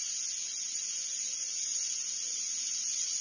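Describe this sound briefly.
Iwata Custom Micron airbrush hissing steadily as it sprays paint.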